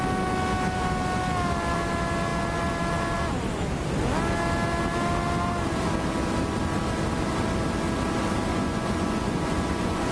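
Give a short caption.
Electric motor and propeller of a TBS Caipirinha flying wing, heard from onboard as a whine over heavy wind rush.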